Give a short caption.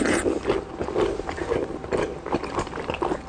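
Mouth chewing braised pork skin rolls: many short wet clicks and smacks at an uneven pace.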